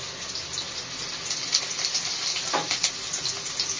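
Cumin seeds frying in hot oil in a steel kadai: a faint, steady sizzle with scattered small pops and crackles.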